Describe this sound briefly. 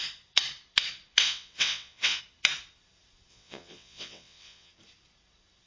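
A mallet striking the cylinder of a Can-Am Outlander/Renegade engine to tap it loose from the crankcase.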